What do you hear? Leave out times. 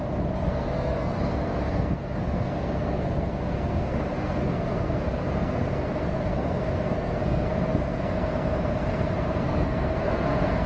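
Four GEnx-2B jet engines of a Boeing 747-8 at takeoff thrust during the takeoff roll: a steady rumble with a steady hum.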